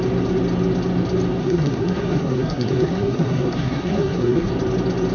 Muhlenberg College, West Chew Street, Allentown, PA, USA - Machine in the Basement of the Baker Center for the Arts
The sound of a machine behind closed doors in the basement of the Muhlenberg College Baker Center for the Arts.